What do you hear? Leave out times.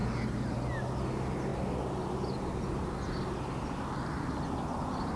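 A car passing on a highway.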